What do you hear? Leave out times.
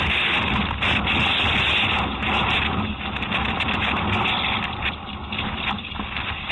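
Wind buffeting an on-bike camera microphone as a downhill mountain bike runs fast over a rocky trail in strong gusts, mixed with the bike rattling over the rocks. The rush is loud and surges and dips.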